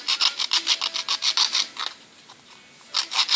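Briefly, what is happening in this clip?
A handmade acrylic ring rubbed back and forth on a black nail file to smooth its rough sides.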